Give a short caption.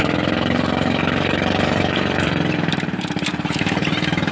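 A few light knocks on the wooden boat.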